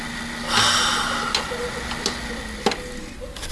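Open desktop computer running with a steady low hum, over which come a few sharp, irregularly spaced clicks, the loudest near the end.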